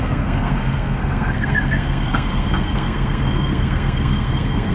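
Street traffic with vehicle engines idling, a steady low rumble. A faint, steady high-pitched tone joins about two seconds in.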